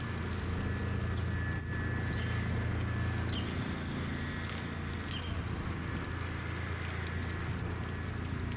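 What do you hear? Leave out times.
Low, steady drone of a distant Airbus (Eurocopter) AS365 Dauphin helicopter approaching, under birds chirping.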